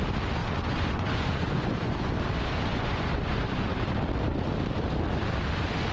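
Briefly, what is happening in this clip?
Wind rushing over the microphone together with a motorcycle engine running at a steady cruise, a constant low rumble with no changes.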